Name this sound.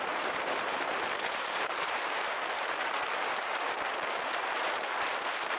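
motorcycle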